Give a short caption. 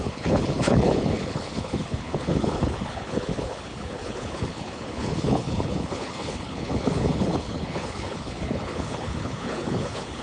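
An EF66 electric locomotive hauling a long container freight train passes at speed.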